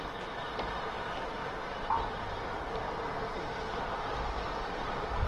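Rebuilt Bulleid West Country class steam locomotive 34027 Taw Valley rolling slowly with a steady hiss. A brief high squeak comes about two seconds in, and a low rumble builds near the end.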